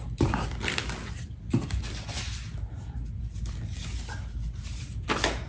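A cardboard shipping box being opened and its papers handled: scattered rustles and soft knocks of cardboard flaps and paper, with a louder pair of rustles near the end.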